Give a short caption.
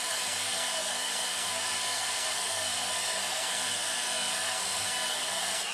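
Electric power tool running steadily with a high motor whine, most likely cutting through the steel propeller shaft.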